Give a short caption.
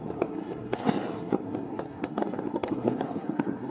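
Fireworks and firecrackers going off all around: a continuous crackle of many overlapping bursts.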